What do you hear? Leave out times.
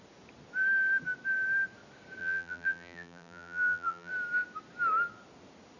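A man whistling a tune in short phrases with sliding notes, pausing between groups of phrases.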